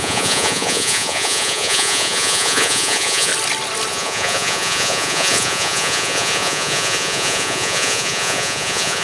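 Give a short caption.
Water running steadily from an outdoor spout, with splashing as raw beef tripe is rinsed by hand in a steel bowl.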